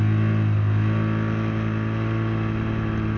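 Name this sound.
motorcycle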